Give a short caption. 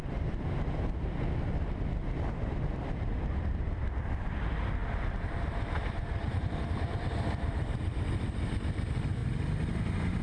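Cruiser motorcycle riding at road speed: the engine runs steadily under heavy wind rush on the microphone.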